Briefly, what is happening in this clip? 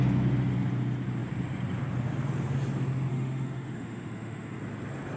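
Engines of trucks and an intercity bus running as they pass close by one after another.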